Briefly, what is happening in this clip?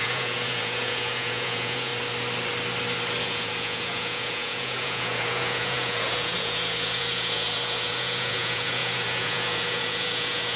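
CNC milling machine's spindle running as a carbide end mill cuts an aluminium bracket: a steady machining whine over a broad hiss.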